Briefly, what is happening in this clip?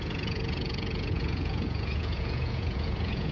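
Vintage farm tractor engine running steadily at low speed.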